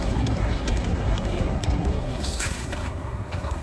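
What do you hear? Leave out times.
Spinning fishing reel being cranked to bring in the line, a fast, even ticking whir, over wind rumbling on the microphone.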